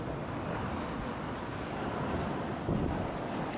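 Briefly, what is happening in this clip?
Sea waves surging and washing over a rocky shore, with wind buffeting the microphone.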